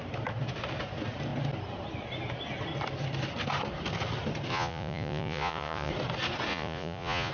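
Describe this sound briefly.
Dry, dusty sand-cement chunks crushed and crumbled by hand: scattered crisp cracks and a gritty crumble.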